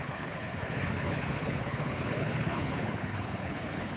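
Road traffic on a city street: scooters and cars passing close by, a steady low rumble.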